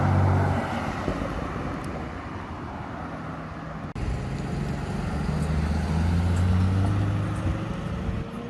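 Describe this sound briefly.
Sports car engines accelerating hard in several separate passes, each pitch climbing in rising sweeps broken by drops at the gear changes.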